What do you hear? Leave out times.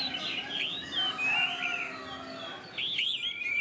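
Orange-headed thrush singing vigorously.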